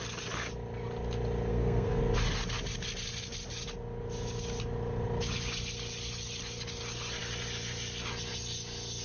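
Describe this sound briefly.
Compressed-air blow gun blasting dust out of an opened laptop's mainboard and case, a loud hiss in repeated blasts with short breaks.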